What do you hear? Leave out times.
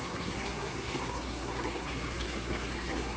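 Steady kitchen background noise.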